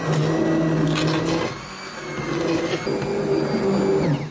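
Hand-held immersion blender running in a stainless steel pot, its motor humming steadily as the blade churns cooked vegetables into a smooth purée. The motor winds down and stops near the end.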